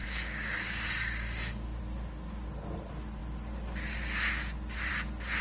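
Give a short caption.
Airbrush spraying paint, a hiss of air that comes and goes.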